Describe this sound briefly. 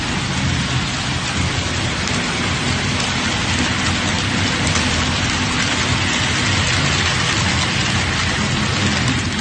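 Model trains running on a layout.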